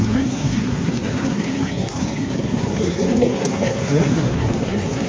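Steady trickle of water in a shallow koi pool, with faint background voices.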